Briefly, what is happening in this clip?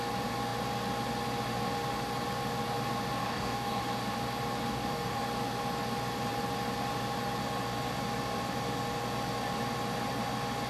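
Airbrush compressor and spray-booth fan running with a steady hum and hiss while the airbrush sprays paint. The level steps abruptly up or down a few times.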